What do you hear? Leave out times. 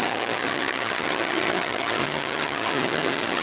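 Swimmers splashing and churning the water of an indoor pool, a steady rushing noise throughout.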